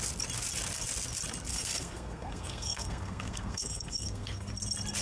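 Plastic bag and gift box rustling and crinkling under cats' paws. It is busy for about the first two seconds, then goes on as sparser light rustles and clicks.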